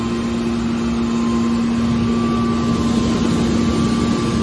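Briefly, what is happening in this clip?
Hydraulic scrap metal baler running, a steady machine hum with a higher whine.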